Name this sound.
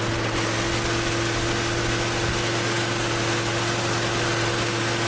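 car engine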